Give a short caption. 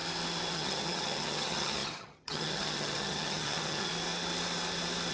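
Hand blender with a chopper attachment running at a steady pitch, grinding cooked ripe plantain into a fine dough.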